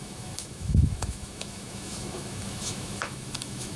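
A few light clicks and taps of board-game pieces being handled on a table, with one soft low thump about a second in, over a faint steady hum.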